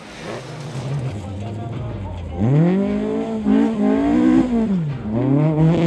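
Subaru Impreza rally car's flat-four engine running hard on a dirt stage. About two and a half seconds in it revs up sharply and gets much louder, then it dips once and climbs again near the end.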